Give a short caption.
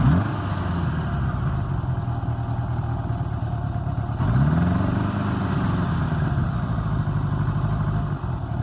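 1984 Honda Gold Wing GL1200's flat-four engine idling after a cold start from a −24° deep freeze.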